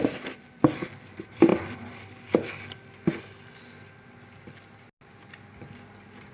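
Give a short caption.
A wooden spoon knocking and scraping against a mixing bowl as thick cake batter is emptied into a glass baking dish.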